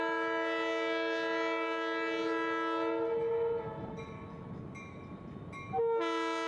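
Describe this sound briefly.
Multi-chime air horn of Union Pacific EMD E9A passenger locomotive 949 sounding four blasts.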